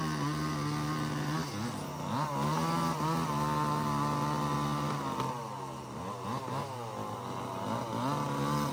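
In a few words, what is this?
chainsaw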